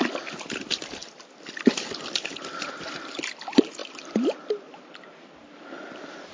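Shallow stream water splashing and sloshing as a small brown trout is released by hand and swims off, with sharper splashes about one and a half and three and a half seconds in and some gurgling.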